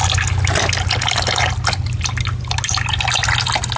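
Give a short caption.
Clay slurry being poured through a fine mesh strainer and funnel, a thin stream trickling and dripping into watery clay in a plastic cooler, with small clicks and splashes throughout.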